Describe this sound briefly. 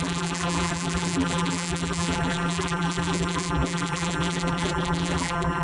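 GreenStar tracked rice combine harvester running steadily, its diesel engine and threshing machinery making a constant drone as it cuts through standing rice.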